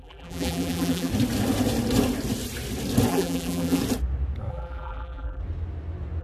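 Tap water running hard into a stainless steel sink, starting about half a second in and cutting off abruptly after about four seconds, leaving only a faint low hum.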